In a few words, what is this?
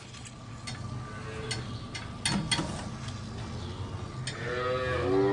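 calf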